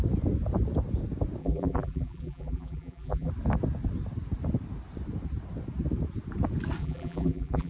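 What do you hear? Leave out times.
Wind buffeting the phone's microphone, a heavy low rumble that comes and goes in gusts.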